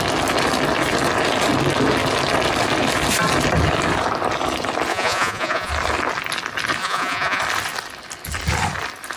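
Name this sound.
frying pan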